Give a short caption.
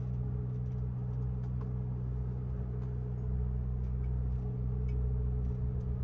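MAN TGX 18.510 truck's inline-six diesel engine running at low revs while the truck is manoeuvred slowly in reverse toward a loading ramp.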